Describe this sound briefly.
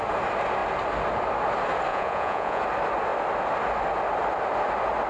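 Chicago L rapid transit train running through a subway tunnel: steady noise of wheels on rail.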